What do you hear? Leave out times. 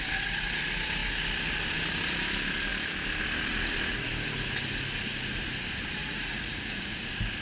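Go-kart driving flat out, heard from on board: a steady drone of the kart's motor and rushing noise.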